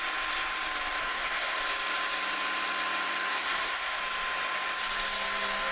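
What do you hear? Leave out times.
DeWalt DWE7492 jobsite table saw running and cutting a large PVC pipe as the pipe is turned over the blade, a steady high whine throughout.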